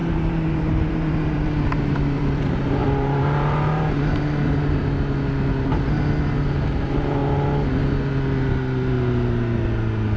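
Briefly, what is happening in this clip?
Sport motorcycle engine running at highway speed, its pitch rising and falling with throttle and gear changes.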